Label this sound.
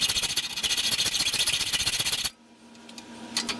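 hacksaw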